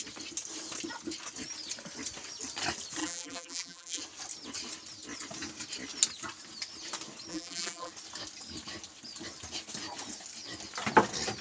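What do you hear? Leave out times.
Domestic pig grunting in short grunts in quick succession while its belly is scratched.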